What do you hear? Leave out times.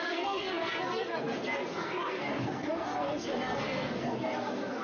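Overlapping chatter of many voices, children's among them, in a large room, with no single voice standing out.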